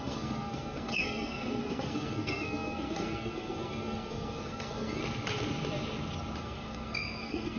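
Badminton rally: about four sharp racket hits on the shuttlecock, roughly two seconds apart, with short sneaker squeaks on the court floor. A steady hall hum runs underneath.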